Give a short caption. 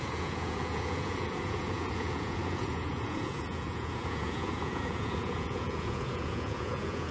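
Bulldozer's diesel engine running with a steady low drone.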